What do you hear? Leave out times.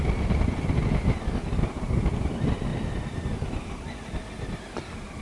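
Triumph Tiger 800 three-cylinder motorcycle running along a lane, its low engine rumble mixed with wind noise on the rider's microphone.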